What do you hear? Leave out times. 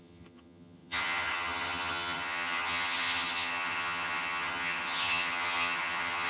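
Birds chirping, high and repeated, over a steady hiss of outdoor background noise.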